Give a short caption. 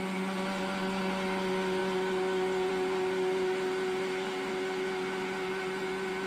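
Electric mixer grinder grinding coconut with pepper and cumin in its steel jar.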